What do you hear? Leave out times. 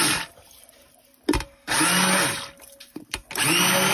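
Stick blender run in five short pulses in a stainless steel pot of cold-process soap batter, the motor whirring and the head churning the liquid with each pulse: pulse-blending the oils and lye water toward emulsion. After the last pulse, a few light knocks and clicks.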